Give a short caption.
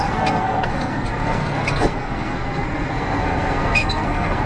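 MTZ-1221 Belarus tractor's six-cylinder turbodiesel running steadily on the move, heard from inside the cab, with scattered clicks and rattles.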